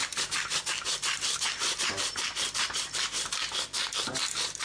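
Hand-twisted pepper mill grinding peppercorns: a rapid, even run of dry crunching clicks, about eight or nine a second.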